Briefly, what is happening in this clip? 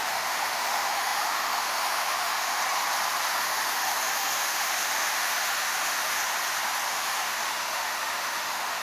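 Several Marx toy trains running at once on three loops of three-rail tinplate track: a steady, even rush of wheels running on the metal rails.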